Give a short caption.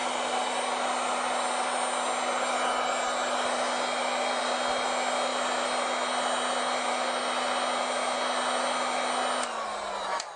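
Heat gun running steadily, a rushing blast of air over a steady motor hum, softening hot glue on a battery pack.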